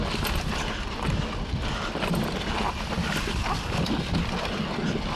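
Wind rumbling on the microphone, with several short, faint bird calls scattered through it.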